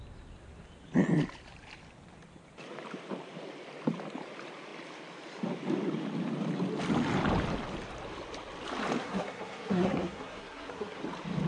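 Creek water rushing over shallow riffles and past the hull of a drifting plastic kayak, growing louder several times. A short thump comes about a second in.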